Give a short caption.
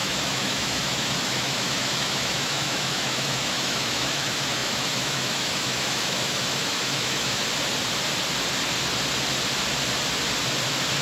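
Heavy rain falling steadily, a dense, even hiss that does not let up.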